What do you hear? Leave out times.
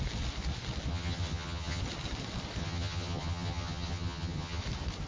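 Chicken drumsticks and wings sizzling on a wire grill grate over hot charcoal: a steady fizzing hiss dotted with small crackles, over an uneven low rumble.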